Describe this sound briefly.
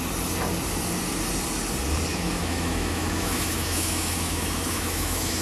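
Steady hiss of gas cutting torches working on a steel ship hull, over a constant low machinery hum.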